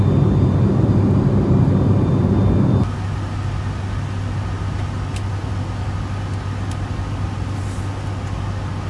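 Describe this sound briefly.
Cabin noise of a turboprop airliner in flight: a steady engine and propeller drone with a low hum. It steps between louder and quieter stretches a few times, and a few faint clicks come through in the quieter middle part.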